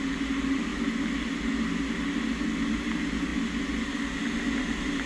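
CNC lathe taking a finishing facing cut on a 15-5 stainless steel part with a carbide CNMG insert under flood coolant. The spindle and cut make a steady drone with a faint high whine, over the hiss of coolant spray.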